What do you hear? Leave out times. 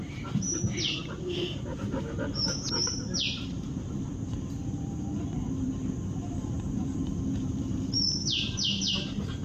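A bird calling over and over with short, sharp notes that slide steeply down in pitch, singly and in quick runs of two or three, over a steady high drone of insects.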